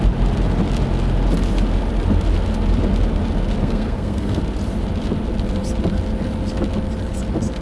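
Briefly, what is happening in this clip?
Car driving, heard from inside the cabin: the engine runs steadily under a constant hiss of tyres on a wet road, with scattered light ticks.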